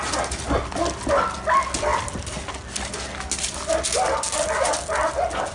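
A dog making short, quiet vocal sounds, with scattered scuffs and clicks on gravel around them.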